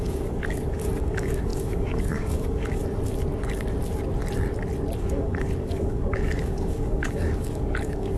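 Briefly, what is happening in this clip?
Designed soundtrack: a steady droning hum holding two tones.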